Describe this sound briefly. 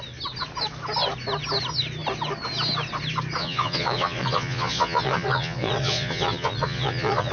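A flock of chickens clucking and calling, many short high calls overlapping throughout, with one sharp click late on.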